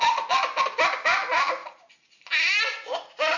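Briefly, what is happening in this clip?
A four-year-old girl laughing hard while brushing her teeth.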